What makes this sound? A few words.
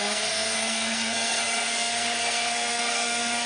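rotary tool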